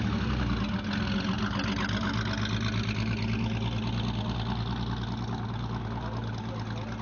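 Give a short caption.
Vintage Ferrari V12 coupé's engine running at low revs as the car moves off and drives slowly away.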